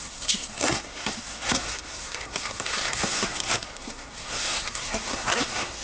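Brown kraft packing paper crinkling and a cardboard shipping box being handled as it is unpacked by hand: a run of irregular crackles and rustles.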